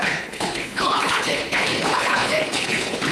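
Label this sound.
hand tapping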